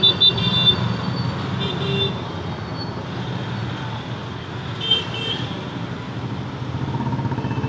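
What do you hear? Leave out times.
Street traffic.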